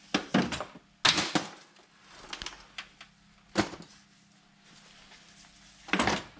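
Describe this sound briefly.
Irregular knocks and metallic clinks of hand tools and car body parts being handled and fitted.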